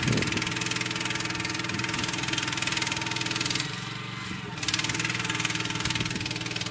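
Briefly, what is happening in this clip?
Engine running steadily, powering the hydraulics of a Wintex MCL3 automatic soil sampler as its mast is raised upright, with a hiss over the engine note.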